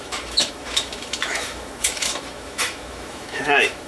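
Screwdriver and screws clicking and scraping against the plastic wall plate of an old thermostat as it is unscrewed and taken off the wall. A short squeak comes just before four seconds in, and two louder scrapes follow soon after.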